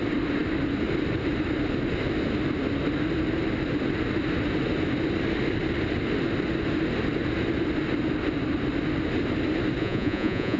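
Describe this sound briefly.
A Cessna 152's four-cylinder Lycoming engine and propeller running steadily in flight. It is mixed with wind rushing over a camera mounted outside under the wing.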